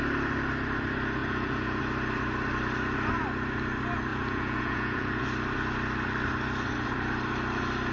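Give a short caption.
Motorcycle engine, heard from the rider's helmet camera.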